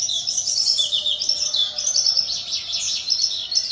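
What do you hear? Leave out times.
A caged wild-caught songbird, a little over a month in the cage, singing a long unbroken run of rapid, high chirping and warbled notes.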